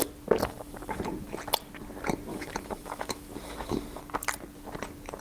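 A sip from a mug at the start, then close-miked crisp crunching and chewing of a wafer tube filled with boiled-condensed-milk cream, with sharp crackles as the wafer is bitten and broken.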